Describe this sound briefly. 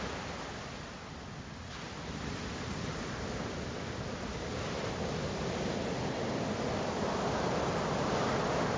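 Steady rushing noise that swells and ebbs slowly.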